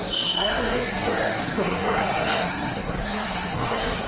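Indistinct chatter of several voices in a large sports hall, with a brief high-pitched squeak about a third of a second in.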